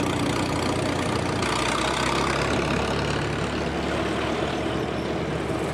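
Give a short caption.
Antique farm tractors driving past one after another, their engines running steadily. Among them are a John Deere and a Minneapolis-Moline.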